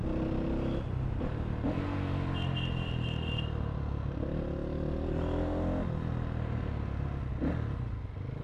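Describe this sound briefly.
Dirt bike engine heard up close from the saddle, repeatedly revving up and easing off as it pulls away and slows in low gears, over a steady wind rumble on the microphone.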